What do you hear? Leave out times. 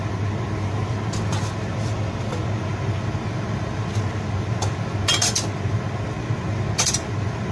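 Scattered sharp clinks of cooking utensils against stainless steel pots, a wire mesh strainer and bowls as noodles are stirred, drained and served, over a steady low hum.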